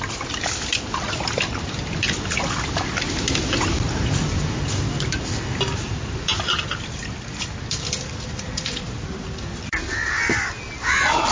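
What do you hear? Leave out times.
Wet clicks and sloshing of cut fish pieces being handled in water in a steel bowl, with scattered short sharp clicks.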